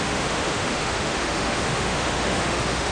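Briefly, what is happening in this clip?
Loud, steady hiss of static from an analog FPV headset's video receiver recording, with no motor tone in it.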